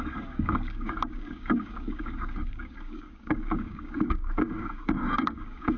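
Choppy lake water washing and splashing against a kayak's hull as it is paddled along, with irregular sharp slaps of waves against the hull.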